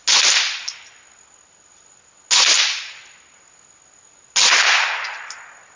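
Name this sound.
rifle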